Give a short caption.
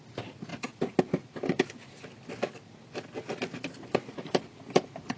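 Irregular clicks, taps and rustles of gloved hands handling a stiff copper wire and fitting its ends into screw terminal blocks, with a few sharper knocks among them.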